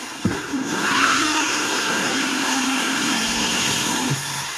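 A corded electric drill spins a hole saw through a plastic bucket lid. A little after the start the motor picks up speed with a rising whine and then runs steadily at speed. Near the end the trigger is released and it winds down.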